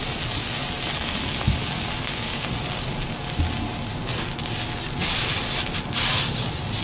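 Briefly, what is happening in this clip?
Black tiger shrimp and a sweet potato slice sizzling in oil on a stainless steel teppanyaki griddle. The hiss swells and fades, with a few sharp clicks of a metal spatula on the steel plate.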